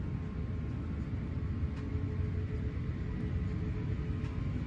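Airbus A350 cabin noise: a steady low rumble with a faint steady hum above it and a few faint clicks.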